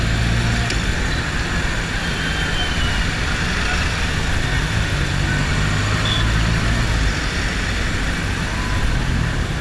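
Taxi's engine running and tyre and road noise heard from inside the cabin while driving in traffic, the engine note swelling and easing a couple of times.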